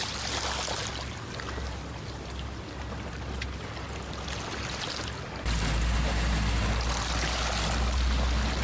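Gentle sea water lapping at a rocky, pebbly shore, faint at first. About five and a half seconds in it cuts to a louder take with a low rumble underneath and soft swells of wash.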